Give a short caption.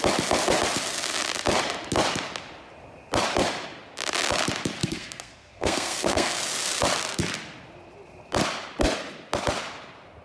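Consumer firework cakes going off: rapid bangs and crackling.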